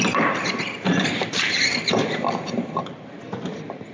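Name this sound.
bench vise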